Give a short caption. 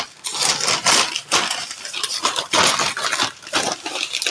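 Irregular rustling, crinkling and small clicks and knocks of a hand-held ball pump and its packaging being handled and searched through for the inflation needle.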